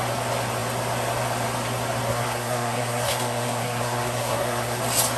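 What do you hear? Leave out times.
A steady mechanical hum runs throughout.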